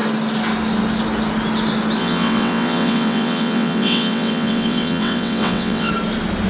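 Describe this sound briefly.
A small bird chirping, short high notes sweeping down several times, over steady street noise and a constant low hum.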